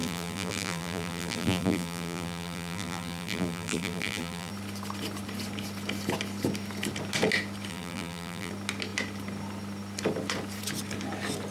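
Scattered small clicks and taps of an insulated screwdriver and fingers working a dimmer switch's plastic back and terminal screw as a wire is fastened in it, over a steady low hum.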